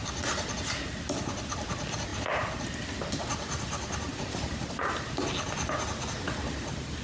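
A coin scraping the coating off a paper scratch-off lottery ticket: faint, light scratching broken by a handful of sharper clicks of the coin on the card.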